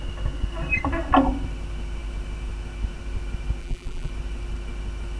Sound effects > Objects / House appliances
A stereo pair of DIY piezo contact mics taped to the top of the kettle, on a gas stove. Zoom H1.